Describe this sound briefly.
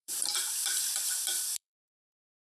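Food sizzling in a pan, a steady hiss with scattered clicks and taps of utensils, heard in three short cuts broken by two gaps of dead silence.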